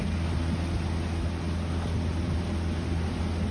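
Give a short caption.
Passenger motorboat's engine running steadily: a loud, low drone with a hiss above it.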